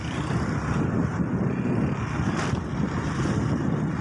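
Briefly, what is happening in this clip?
Motorcycle engine running steadily while riding, mixed with heavy rumbling wind noise on the microphone.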